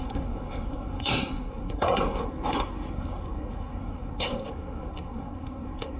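Sharp metallic clanks and knocks of a metal roasting pan and oven rack being handled at an open oven while a bulb baster is dipped into the turkey drippings. A loud clank about one and a half seconds in, a quick cluster of clatters just after, then a few softer knocks.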